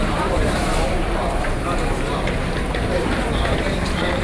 At the station, at the exit, Tourists, Traffic Sound